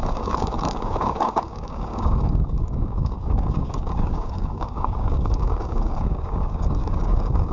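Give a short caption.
Enduro mountain bike descending rocky singletrack: continuous rattling and clattering of the bike over rocks and roots, with wind rumbling on the microphone.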